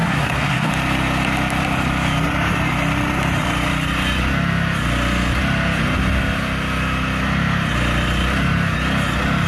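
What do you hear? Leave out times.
The 405 cc gas engine of a Cougar CG10 mini excavator running steadily as the boom, bucket and tracks are worked, its note shifting slightly with the load.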